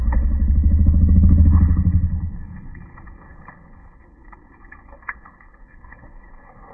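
A low engine rumble with a fast, even pulse fades out about two seconds in. Only faint scattered clicks remain after it.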